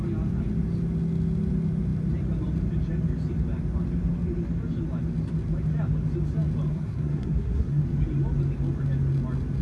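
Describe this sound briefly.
Boeing 737-900 cabin noise during the landing rollout.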